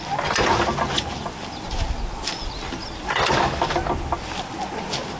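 Pobjoy Niagara radial engine being turned over by hand as the propeller is pulled through before starting. There are two short bursts of mechanical clatter, about three seconds apart.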